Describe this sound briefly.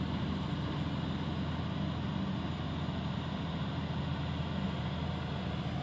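Komatsu D85ESS-2 crawler bulldozer's diesel engine running steadily under load as it pushes earth, a deep even hum.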